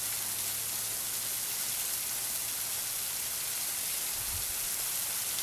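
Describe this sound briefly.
Steady rushing hiss of a waterfall.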